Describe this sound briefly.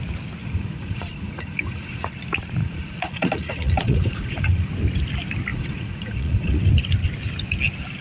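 Wet gill net being hauled hand over hand into a wooden boat: water dripping and lapping, with a few light clicks from the mesh and floats, over a low, uneven wind rumble on the microphone.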